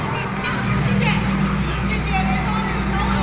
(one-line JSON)
{"title": "立法院, Taipei City - Walking through the site in protest", "date": "2014-03-19 22:04:00", "description": "Walking through the site in protest, People and students occupied the Legislature\nBinaural recordings", "latitude": "25.04", "longitude": "121.52", "altitude": "10", "timezone": "Asia/Taipei"}